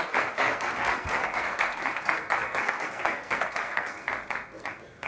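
Audience applauding, a dense patter of many hands clapping that thins and dies away over the last couple of seconds.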